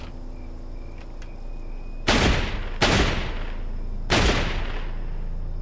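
Three gunshots, the first two close together and the third about a second later, each followed by a long echoing decay.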